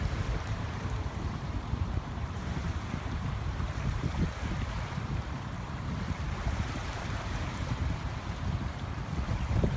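Wind buffeting the phone's microphone in a low, fluttering rumble, over small waves lapping in shallow choppy water.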